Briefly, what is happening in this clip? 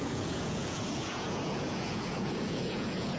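Military jet aircraft engines.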